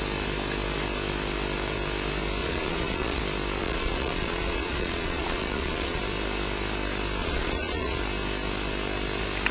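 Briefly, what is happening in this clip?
Steady electrical mains hum with a constant high-pitched whine over an even hiss: the background noise of a nest-camera audio feed.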